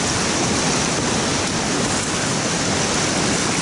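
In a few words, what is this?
river rapid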